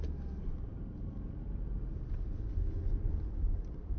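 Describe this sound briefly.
Mercedes C 200 d's four-cylinder diesel engine and tyre rumble while the car is driven on country roads.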